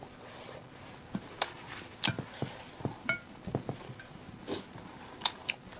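Close-up eating sounds from people eating rice and dal with their hands: irregular wet smacks and clicks of chewing and lips, a dozen or so spread through the moment.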